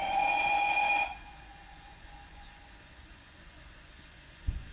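Steam locomotive whistle giving one short departure blast of about a second and a half, fading briefly after it cuts off, as the auto train pulls out. A steady low hiss continues, with a single dull low thump near the end.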